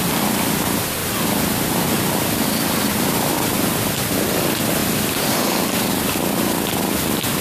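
Domestic cat purring steadily, with a few faint clicks in the second half.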